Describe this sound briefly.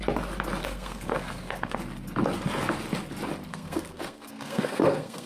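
Hands handling the packaging: a run of small clicks, knocks and rustles.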